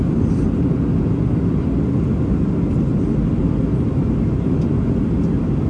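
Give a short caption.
Steady cabin noise inside a Boeing 737-800 descending on approach: its CFM56-7B turbofan engines and the air rushing past the fuselage make a deep, even rumble, heard from a window seat over the wing.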